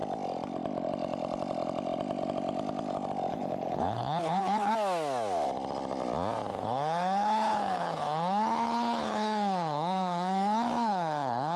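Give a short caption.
Stihl top-handle chainsaw cutting through a large tree trunk.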